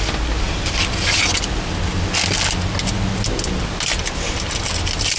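Paper wrapper crinkling and rustling in the hands in short, scattered crackles, over a steady low rumble inside a vehicle's cab.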